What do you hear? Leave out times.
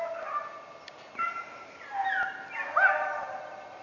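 A pack of rabbit hounds baying.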